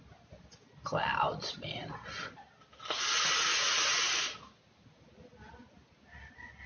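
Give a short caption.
Vaping on a tube mod with a rebuildable dripping atomizer.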